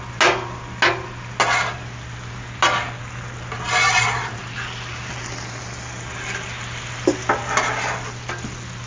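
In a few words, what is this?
spatula scraping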